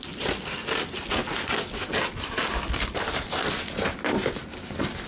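Packaging being handled and rummaged through: irregular crinkling and rustling of plastic and paper mailers, with small clicks and knocks.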